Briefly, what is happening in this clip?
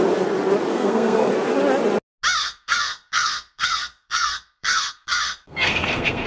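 Bees buzzing steadily.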